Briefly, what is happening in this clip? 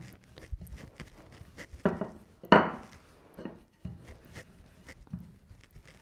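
Wooden rolling pin rolling out shortcrust pastry dough on a floured worktop: irregular knocks and thuds as the pin is set down, gripped and pressed, with softer rolling and handling sounds between.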